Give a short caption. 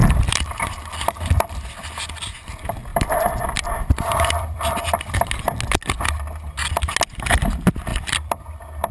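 Wind buffeting the deck-mounted camera's microphone on a Lightning sailing dinghy under sail, with water washing along the hull.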